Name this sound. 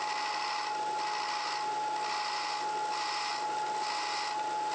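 belt grinder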